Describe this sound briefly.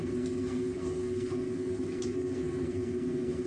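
Steady hum of a kitchen exhaust fan running, with a few light taps of a metal spatula against the wok.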